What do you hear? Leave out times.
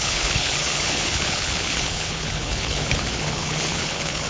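Pork spareribs sizzling on a wire grill over an open wood fire: a steady hiss with a few small crackles from the burning wood.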